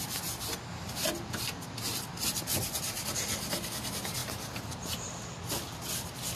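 A hand brush scrubbing corroded brake parts at a wheel hub, a run of quick, irregular scraping strokes, over a faint steady low hum.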